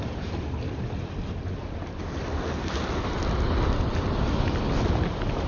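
Wind rumbling on the microphone over sea waves washing against the rocks of a breakwater, a steady rush that grows a little louder about halfway through.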